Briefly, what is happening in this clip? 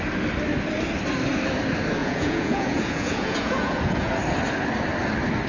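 City street ambience in falling snow: a steady hum of road traffic.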